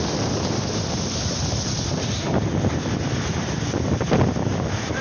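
Storm wind blowing hard and buffeting the microphone in a loud, steady rush, with two brief louder gusts about halfway through and again near the end.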